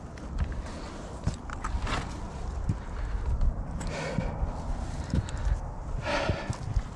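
Boots and hands scuffing and knocking on wet rock while scrambling, with a low rumble on the microphone. Three hard breaths come about two seconds apart.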